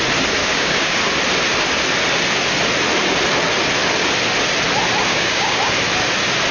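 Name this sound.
rain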